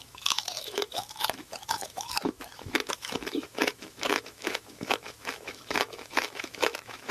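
Tanghulu being bitten and chewed: the hard glassy sugar coating on skewered fruit cracks between the teeth in many sharp, crisp crunches, close to the microphone.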